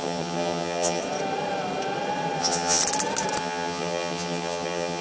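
A spoon clinking several times against a container about three seconds in, with one lighter click a second in, over a steady background hum and a faint wavering tone.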